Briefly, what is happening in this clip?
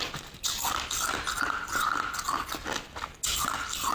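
Crushed ice being crunched between the teeth in a dense, continuous run of crackling bites.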